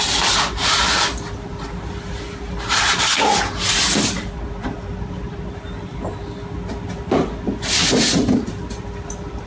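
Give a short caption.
A sword's packing sleeve rubs and scrapes as it is worked and slid off the blade. The sound comes in three bouts.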